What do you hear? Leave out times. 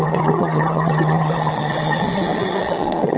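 Underwater bubbling and gurgling of scuba divers' exhaled air through their regulators.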